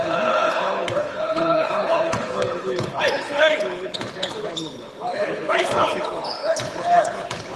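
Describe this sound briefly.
A basketball bouncing on a hardwood court during live play, mixed with voices calling out, echoing in a large sports hall.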